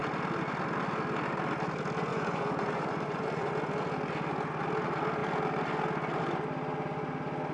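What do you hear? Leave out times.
Motor of a sugarcane juice press running steadily while cane stalks are crushed through its rollers.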